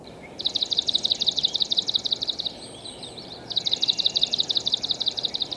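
Swamp sparrow singing: two slow trills of repeated sweet, liquid notes, each about two seconds long, a second apart.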